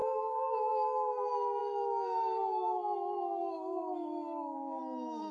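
A person's voice doing one long ghostly howl, an 'oooo' held for about six seconds, slowly sinking in pitch and then sliding sharply down and out just before the end.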